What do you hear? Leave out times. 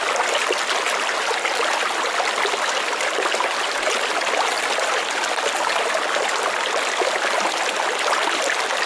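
Flowing stream water, a steady, even rush that does not change.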